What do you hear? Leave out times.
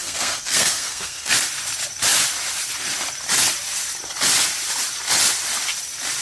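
Insects shrilling steadily on one high note.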